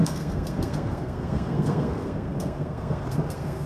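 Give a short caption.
Passenger carriage rolling along the track, heard from inside the car: a steady rumble of the wheels on the rails with irregular clicks and knocks as the wheels run over the track.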